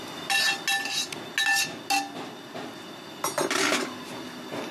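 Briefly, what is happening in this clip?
Metal spoon clinking and scraping in a stainless steel saucepan, and the pan knocking against a skillet as its herbs are tipped in.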